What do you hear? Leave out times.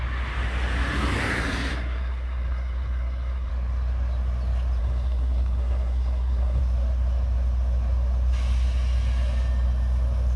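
Diesel shunting locomotive hauling a train of hopper wagons, its engine running with a steady low drone that grows louder as it approaches.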